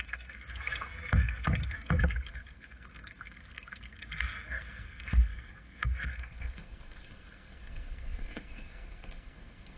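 Kayak paddling: a double-bladed paddle dipping and splashing through the water beside a plastic kayak, with a run of sharp knocks about a second in and a few more around the middle, then quieter strokes.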